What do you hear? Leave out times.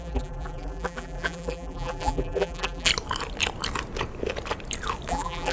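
Close-miked mouth sounds of someone biting and chewing a large cooked octopus tentacle.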